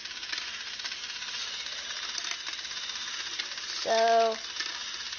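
Small battery-powered toy marble run running: its motor turns the spiral screw lift with a steady rapid clicking, and marbles click now and then along the plastic track.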